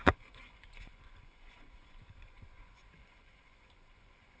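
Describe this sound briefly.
Water washing along the hull of a small El Toro sailing dinghy under way, over a low rumble.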